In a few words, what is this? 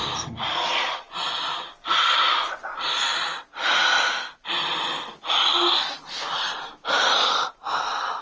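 breathing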